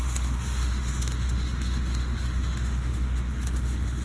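Steady low outdoor background rumble, with no distinct event standing out.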